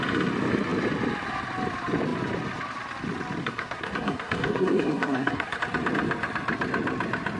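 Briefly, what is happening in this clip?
Several two-wheel walking tractors' single-cylinder diesel engines running with a rapid knocking beat as they haul loaded trailers.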